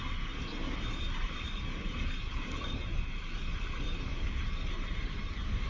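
A Daiwa N'Zon feeder spinning reel being wound steadily, its gears and rotor running as line is retrieved.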